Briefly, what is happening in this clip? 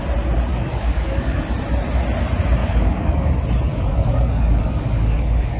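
A steady low rumble.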